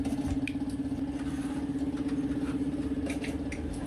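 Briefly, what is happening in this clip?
A motor running steadily with a fast flutter, with a few light clicks of plastic switch parts being handled.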